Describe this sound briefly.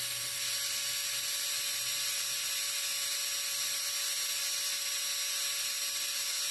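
Dental contra-angle handpiece with a bur spinning with a steady high whine while cutting the floor of a cavity in a plastic typodont molar.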